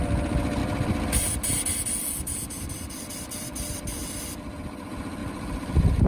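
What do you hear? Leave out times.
Honda 8 hp four-stroke outboard running steadily at idle in a test tub.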